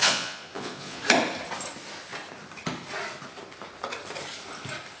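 Cardboard camera box being opened by hand: flaps lifted and scraped, cardboard and paper rustling, with two sharp knocks in the first second and a half.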